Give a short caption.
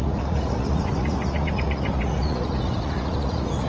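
Birds calling over a steady low background rumble.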